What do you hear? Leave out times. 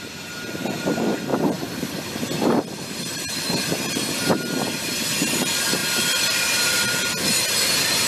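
CSX coal train led by GE diesel locomotives (a C40-8W and an ES40DC) passing over a steel girder bridge.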